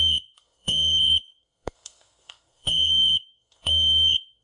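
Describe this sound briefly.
System Sensor SpectrAlert Classic fire alarm horn sounding the temporal-three evacuation code.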